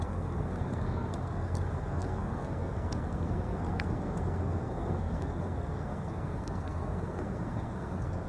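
Two cats eating wet food from foam trays: many small, irregular clicks of chewing and lapping over a steady background hiss.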